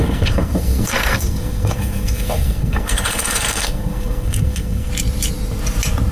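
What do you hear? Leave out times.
Light clicks and taps of small parts being handled: a precision screwdriver, tiny screws and a plastic fidget-spinner case on a wooden bench.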